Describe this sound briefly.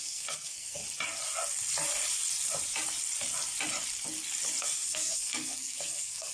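Diced onions sizzling in hot oil in a frying pan as they are sautéed to soften, stirred with a wooden spatula that knocks and scrapes against the pan in many short irregular clicks.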